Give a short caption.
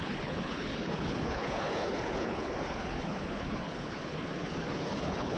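Small waves breaking and washing up a sandy beach in a steady rush, with wind buffeting the microphone in a low rumble.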